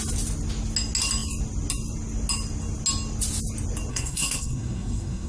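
Metal spoon clinking and scraping against a ceramic bowl while scooping out marinated chicken pieces: about a dozen irregular clinks, with a quick cluster near the end.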